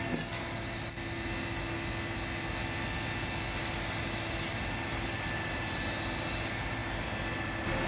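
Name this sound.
mobile crane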